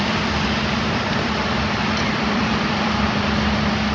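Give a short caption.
Heavy rain falling on wet pavement, a steady hiss.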